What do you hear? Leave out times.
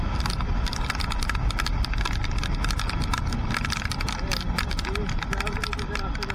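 Motorcycle riding in heavy rain: wind buffeting a bike-mounted microphone, rain striking it, and engine and wet-road tyre noise beneath.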